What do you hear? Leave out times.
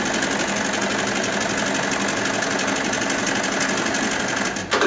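HighTex BAS-326G direct-drive programmable pattern sewer stitching a zigzag pattern into safety-belt webbing, running fast and steady with two short pauses. Before it starts there are a few sharp clicks as the webbing is set under the clamp.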